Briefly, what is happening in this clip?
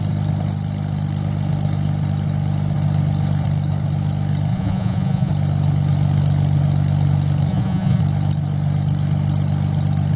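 Spitfire's Rolls-Royce Merlin V12 engine running at low power as the aircraft taxis, with the propeller turning.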